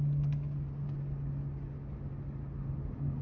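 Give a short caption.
2023 Toyota GR86's flat-four engine droning steadily under way, heard from inside the cabin over road noise.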